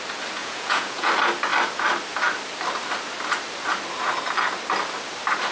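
Soft, irregular clicks and light scrapes, a few a second, from small objects being handled close to the microphone.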